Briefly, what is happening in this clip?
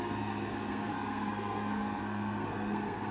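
CAT D6R XL bulldozer's diesel engine running steadily under load as the dozer pushes a blade-load of soil.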